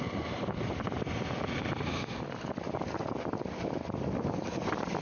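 Motorcycle running steadily while being ridden, with its engine and road noise mixed in a dense, even rush.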